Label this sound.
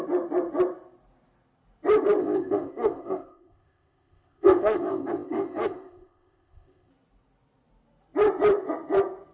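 dog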